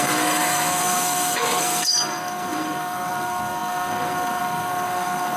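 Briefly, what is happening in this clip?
A metal rod scraping and clicking against a brass compression fitting on a stainless-steel tank.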